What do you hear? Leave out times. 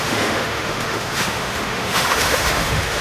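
Jet ski engine running steadily, with wind buffeting the microphone and choppy water.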